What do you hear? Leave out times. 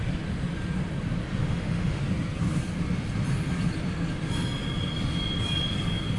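Empty steel coal hopper cars rolling past: a steady low rumble of wheels on rail.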